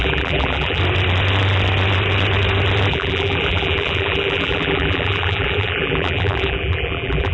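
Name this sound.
race car engine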